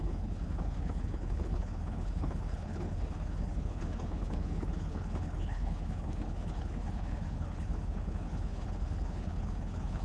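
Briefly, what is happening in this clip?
1956 Chevy 3100 pickup driving at steady speed, its engine running with a low rumble heard from inside the cab, with road noise.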